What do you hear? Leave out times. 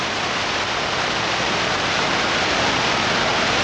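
White water of a fast mountain torrent rushing over boulders, a dense steady rush.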